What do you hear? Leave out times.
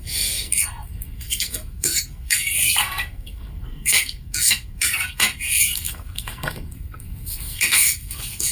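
Metal forks and spoons clinking and scraping irregularly against plastic plates as two people eat spicy instant noodles, with short slurps of noodles between the clicks.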